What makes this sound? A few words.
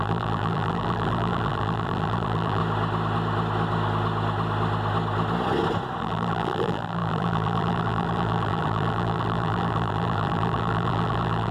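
diesel engine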